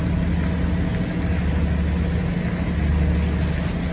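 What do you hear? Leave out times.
Diesel truck engines idling in a steady low rumble.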